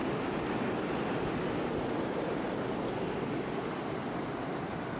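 Fast-flowing floodwater from burst dams rushing over the ground, a steady dense rushing noise that slowly grows quieter.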